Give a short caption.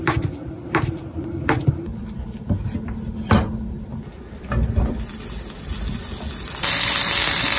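A chef's knife slicing through a block of canned ham on a wooden cutting board, with scattered taps of the blade on the board.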